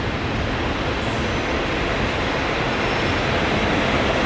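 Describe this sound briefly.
Diesel locomotive hauling track-maintenance vehicles approaches and passes close by.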